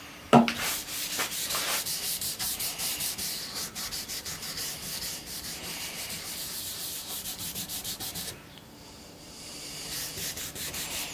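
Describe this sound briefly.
Hand sanding of a guitar's headstock veneer with sandpaper.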